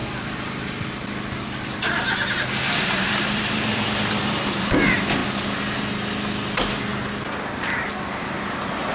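Metal serving hatch of a food truck swung down and shut with one heavy thump about halfway through, after a couple of seconds of rattling, then a sharp metal click of a latch and smaller knocks as the panels are fastened. A vehicle engine hums steadily underneath.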